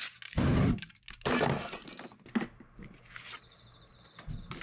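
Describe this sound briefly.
Spray paint cans hissing in repeated bursts, mixed with knocks, clicks and scraping as cans and tools are handled.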